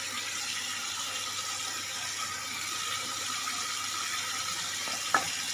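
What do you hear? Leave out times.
Kitchen tap running steadily into a stainless steel sink during dishwashing, with a few short knocks of dishes.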